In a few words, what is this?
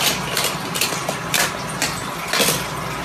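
toy cars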